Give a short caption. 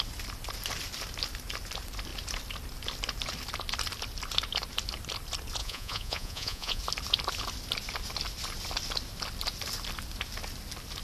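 Several South American coatis lapping water from a shallow basin.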